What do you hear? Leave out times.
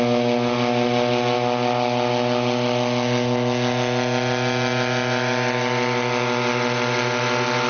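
Paramotor trike's engine and propeller revving up to full power for the takeoff run.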